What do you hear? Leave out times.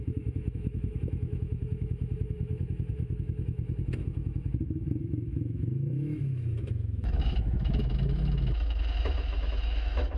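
An off-road side-by-side's engine running low and steady.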